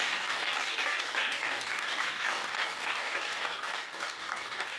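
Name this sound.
applause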